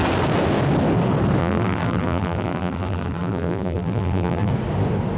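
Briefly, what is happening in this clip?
Panavia Tornado's two RB199 turbofans at full afterburner on the take-off roll: a loud jet roar.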